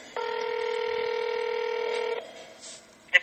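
Telephone ringback tone heard through the phone line: one steady ring about two seconds long, the sign that the call is ringing through to the line it was passed to. Near the end a recorded message voice begins.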